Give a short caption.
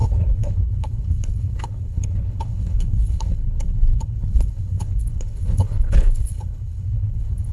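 Car cabin noise from a car driving on a road: a steady low rumble of road and engine noise.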